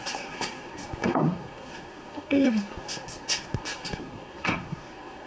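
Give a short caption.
Billiard balls clacking on a pool table as a cat paws at them.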